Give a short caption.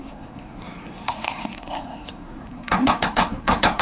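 A small metal tin can of tomato paste being scraped and knocked to work the thick paste out into a crock pot.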